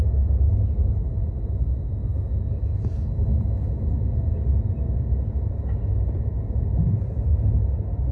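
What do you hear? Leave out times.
High-speed train heard from inside the passenger car while running at speed: a steady low rumble with a faint, steady high-pitched whine.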